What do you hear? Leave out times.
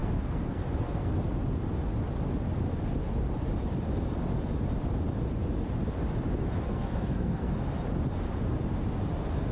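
Steady low rush of wind over the microphone mixed with tyre and road noise from a car driving at a constant speed.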